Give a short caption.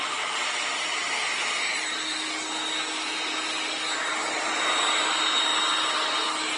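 Electric heat gun blowing hot air over wet epoxy resin to smooth the white layer.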